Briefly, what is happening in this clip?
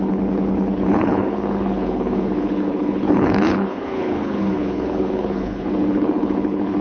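Ford F-150's 5.0 Coyote V8 idling through a Corsa Sport exhaust while still warming up after a cold start, with four quick throttle blips, each a brief rise and fall in pitch.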